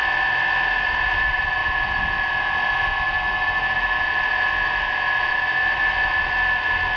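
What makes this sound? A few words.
quadcopter drone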